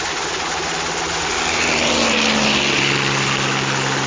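Military helicopter hovering close: a steady rush of rotor and turbine noise that swells to its loudest a little under two and a half seconds in, with a low engine hum coming in around the middle.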